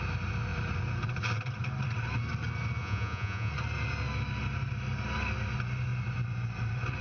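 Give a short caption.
Desert race car driven at steady speed, heard from inside its open cockpit: the engine runs loud and even over road and chassis noise.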